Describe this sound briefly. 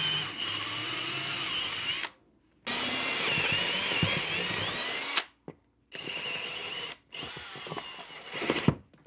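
Red Milwaukee cordless drill driving a screw to mount a range receptacle to the wall, running in four bursts.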